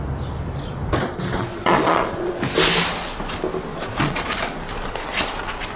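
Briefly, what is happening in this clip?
Low room hum.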